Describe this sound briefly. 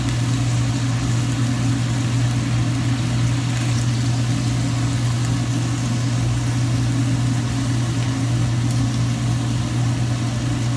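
Beef pieces frying and sizzling in a pan, over a steady low hum.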